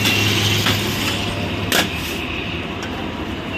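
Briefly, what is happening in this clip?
Sharp plastic clicks and snaps from the hinged front paper-output cover of a Canon G3770 ink tank printer as it is pushed shut and pops back open.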